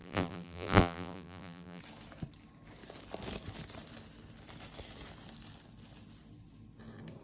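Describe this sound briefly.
Gloved hands handling a cardboard smartwatch box.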